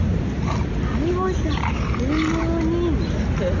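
Bulldogs whining in excited greeting: a short whine about a second in, then a longer one that rises, holds and drops, and a few higher squeaks near the end.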